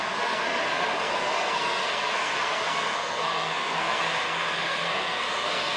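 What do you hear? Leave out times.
Jet2 Boeing 737's CFM56 turbofan engines running at low taxi power as the airliner rolls slowly past.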